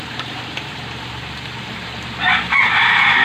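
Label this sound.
rooster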